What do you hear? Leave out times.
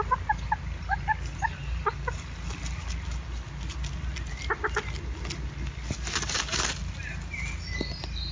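Booted bantam (Sabelpoot) chickens clucking in quick runs of short notes while dustbathing.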